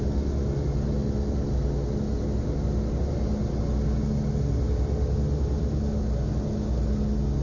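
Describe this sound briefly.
The B-29 Superfortress's four Wright R-3350 eighteen-cylinder radial engines and propellers running at takeoff power through the takeoff roll, liftoff and initial climb, heard from inside the glazed nose. It is a loud, steady drone with a deep rumble and several low tones that drift slightly against each other.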